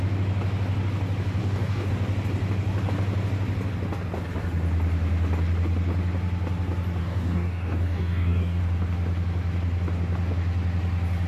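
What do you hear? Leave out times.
EMD diesel-electric road-switcher locomotives (GP9 and GP30) running under way, their engines making a loud steady drone, with the rush and rumble of the train rolling on the rails.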